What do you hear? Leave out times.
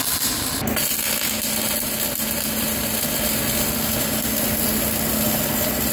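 Metalworking sounds in a fabrication shop. First come a few short knocks and clatters.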